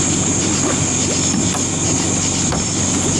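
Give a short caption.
Steady, even chorus of night insects over a continuous low mechanical hum.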